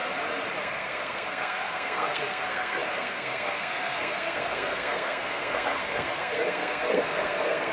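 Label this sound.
ambient noise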